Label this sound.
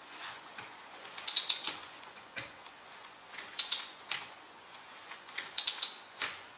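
hand tools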